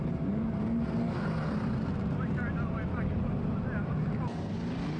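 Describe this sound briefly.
A pack of 2-litre banger racing cars running and revving together, many engine notes rising and falling over a deep rumble.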